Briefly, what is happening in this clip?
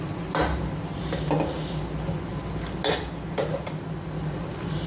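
Metal ladle knocking and scraping against an aluminium pan and a glass dish while stir-fried vegetables and sauce are ladled out.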